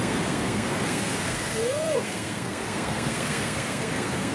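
Mountain stream rushing over rocks, a loud steady hiss of water. About one and a half seconds in there is a single short call that rises and then falls.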